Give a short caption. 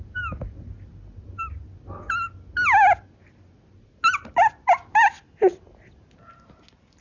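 Young Miniature Schnauzer puppy squeaking and whimpering in high, falling-pitched cries. A few single squeaks come first.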